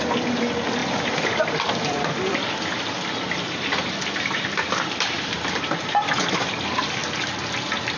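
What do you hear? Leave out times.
Busy noodle-shop kitchen at work: running tap water over a steady din, with frequent clatters and knocks of dishes and utensils.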